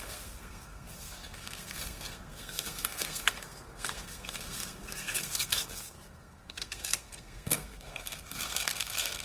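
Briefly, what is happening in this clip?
Close-up paper handling.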